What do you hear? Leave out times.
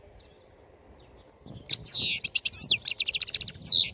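European goldfinch singing.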